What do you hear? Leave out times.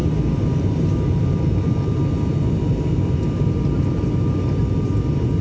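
Cabin noise of an ATR 72 turboprop airliner, heard from a window seat beside the engine while it descends on approach to land: a steady deep drone from the propeller and engine, with a faint steady whine above it.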